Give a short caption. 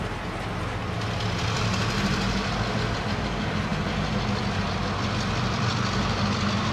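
Freight train rumbling out of view with a steady diesel engine drone.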